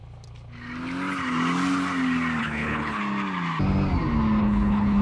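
Toyota Altezza drift car sliding sideways: the engine revs with a wavering note while the tyres squeal and hiss across the asphalt. The sound swells in about half a second in and changes abruptly around three and a half seconds in, where the engine note turns heavier and steadier.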